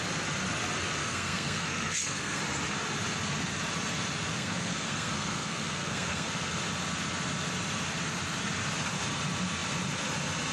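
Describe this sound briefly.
Engine and road noise from inside a vehicle driving on an unpaved dirt road, steady and loud.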